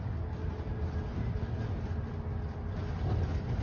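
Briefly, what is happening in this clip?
A Stagecoach bus's diesel engine running on the road, heard from inside the passenger saloon, with road and tyre noise.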